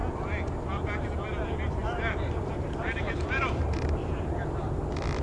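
Scattered voices of players and spectators at a soccer match calling out across the field, short and indistinct, over a steady low rumble.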